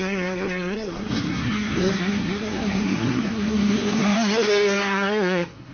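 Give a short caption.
Motocross dirt bike engines revving hard, their pitch climbing and falling again and again as the riders accelerate and shift.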